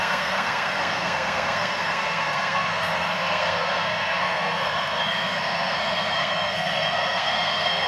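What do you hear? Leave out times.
Pilatus PC-24's twin Williams FJ44-4A turbofan engines running as the jet taxis, a steady jet whine over a rushing roar.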